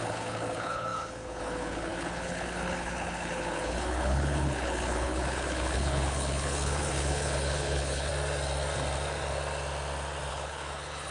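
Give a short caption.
Caterpillar 236B skid steer loader's diesel engine running as it drives and pushes snow, growing louder as the machine comes close and passes.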